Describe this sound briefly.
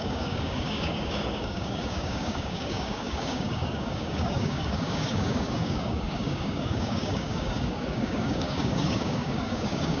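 Riva flybridge motor yacht running under way: engine drone mixed with the rush of water and spray off the hull.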